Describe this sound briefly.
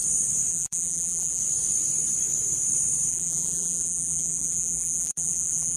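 Steady, high-pitched chorus of insects chirring without a break.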